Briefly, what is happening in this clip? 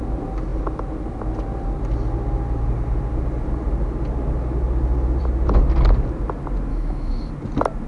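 Car driving in slow city traffic, heard from inside the cabin: a steady low engine and tyre rumble.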